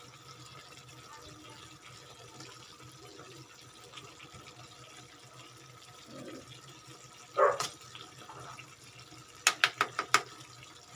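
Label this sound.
simmering wok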